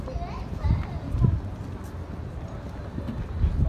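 Voices of passers-by, including children, with short pitched calls in the first second and a half, over irregular low rumbling outdoor noise.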